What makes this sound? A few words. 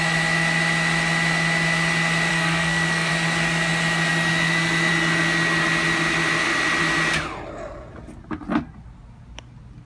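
hair dryer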